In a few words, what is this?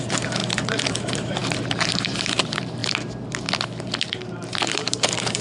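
foil wrapper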